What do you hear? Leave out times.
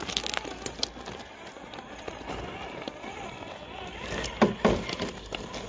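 Loose rocks and gravel crunching and clattering under the tyres of a Traxxas Chevrolet K5 Blazer RC crawler, with irregular clicks and knocks.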